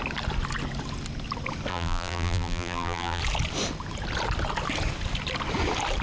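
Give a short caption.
Kayak paddle strokes: the blades dip in turn, with water splashing and dripping off them in an uneven rhythm.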